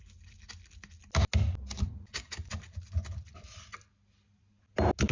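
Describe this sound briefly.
Knife cutting chicken thighs against a wooden cutting board.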